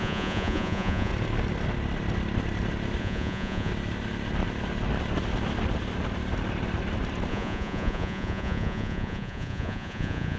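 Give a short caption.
Go-kart engines running on the track without a break, their pitch rising and falling as the karts speed up and slow through the corners.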